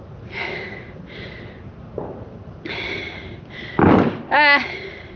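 A woman breathing hard after a sprint-and-shoot rifle drill, with a breath in or out about every second. About halfway through there is a loud thump, followed straight away by a short vocal sound.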